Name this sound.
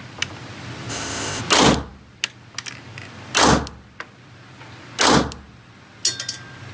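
pistol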